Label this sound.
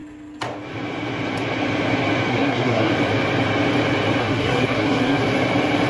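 lathe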